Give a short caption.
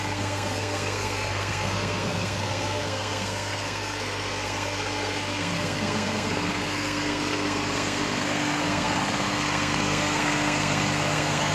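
Massey Ferguson 260 tractor's diesel engine running under heavy load, pulling a fully loaded trolley.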